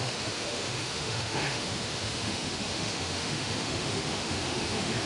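Small waterfall rushing steadily, an even wash of falling water.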